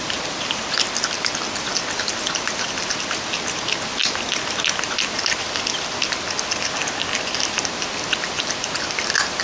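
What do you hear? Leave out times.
Ragdoll cat chewing crushed dry kibble soaked in hot water from a stainless steel bowl: a steady run of small, irregular clicks from its mouth and teeth.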